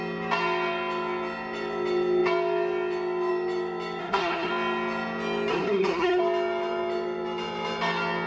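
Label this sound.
church bells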